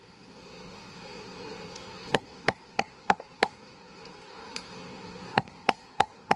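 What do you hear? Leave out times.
Chopping into a log with a blade.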